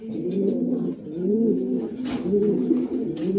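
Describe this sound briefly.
Racing pigeons cooing, many birds at once, their calls overlapping without a break.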